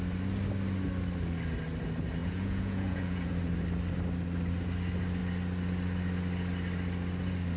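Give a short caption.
Excavator-mounted vibro hammer working a steel sheet pile, together with the excavator's diesel engine under load: a loud, steady, low drone whose pitch dips and recovers slightly a few times.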